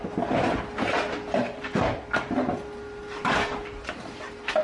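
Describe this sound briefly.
A hard plastic center-console assembly of a Tesla Model X being worked loose and lifted out of the cabin, giving a series of irregular knocks, clicks and rattles as it bumps against the surrounding trim, over a faint steady hum.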